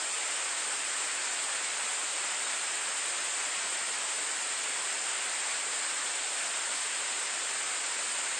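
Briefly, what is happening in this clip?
Staged-combustion liquid-propellant rocket engine in a steady hot-fire burn: an even, unbroken roar of exhaust, heavy in hiss and with almost no deep rumble.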